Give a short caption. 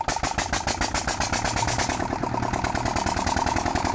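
Petter-type 16 HP single-cylinder diesel engine running steadily under load, belt-driving a tubewell water pump, with an even, rapid chugging beat.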